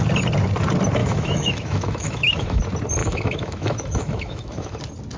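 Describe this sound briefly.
Hand-pulled two-wheeled utility carts rattling and crunching over a frozen, snow-dusted gravel path, mixed with footsteps.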